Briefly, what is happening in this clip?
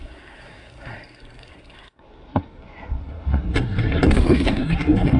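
Nukeproof Giga mountain bike riding a dirt trail: the tyres rumble over the ground, wind rushes over the camera, and sharp clicks and rattles come from the bike over bumps.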